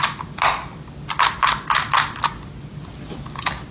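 Rubik's Clock puzzle clicking as its wheels are turned and pins pushed by hand: a few sharp clicks in the first second, a quick run of clicks around the middle, then a couple of faint ones.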